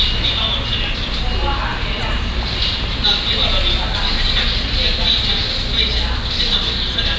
馬祖村, Nangan Township - Small village
Small village
Binaural recordings
Sony PCM D100+ Soundman OKM II